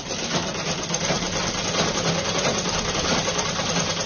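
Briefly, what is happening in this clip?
Black straight-stitch sewing machine running fast and steady, stitching a waistband onto pleated petticoat fabric.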